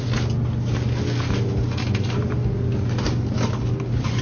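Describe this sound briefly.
Flexible rubber rock mold being pressed onto wet plaster and peeled away: irregular soft rustling and scraping strokes over a steady low hum.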